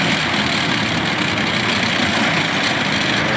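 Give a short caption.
Heavy tracked military tractor driving off-road, its engine running under load with a steady, dense noise.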